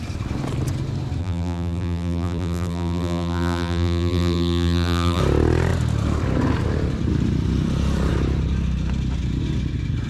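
Several dirt bikes riding up a dirt trail and passing close by. Their engines grow louder towards the middle, and the pitch drops as the lead bike goes past about five seconds in.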